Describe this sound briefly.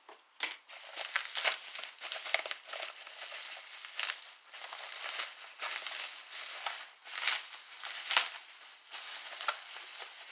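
Plastic bubble wrap crinkling and crackling in the hands as it is pulled and unwound from a packed model train piece, in irregular on-and-off handfuls with a few louder snaps.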